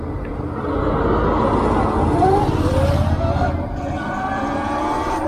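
Sur-Ron electric dirt bike's motor whining, its pitch rising and falling several times as the speed changes, over a low rumble.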